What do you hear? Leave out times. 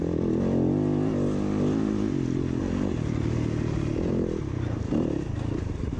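Dirt bike engine being ridden, its revs rising and falling over and over with the throttle.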